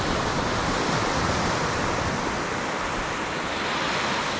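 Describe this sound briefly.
Small surf breaking and washing up a sandy beach, a steady rush that swells and eases with each wave.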